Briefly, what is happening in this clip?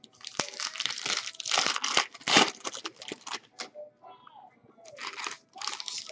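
Foil wrapper of a Bowman Baseball jumbo card pack crinkling and tearing as the pack is ripped open and handled.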